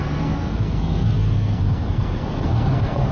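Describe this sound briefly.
Wind buffeting the microphone of a moving electric scooter, a heavy fluttering rumble.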